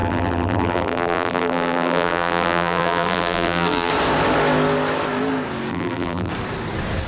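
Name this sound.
race car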